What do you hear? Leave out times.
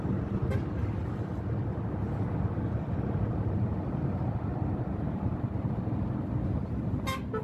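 Steady road traffic and engine noise.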